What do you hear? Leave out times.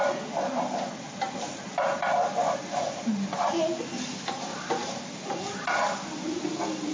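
A wooden spoon stirring and scraping food in a frying pan, with several sharp knocks of the spoon against the pan, over the sizzle of frying.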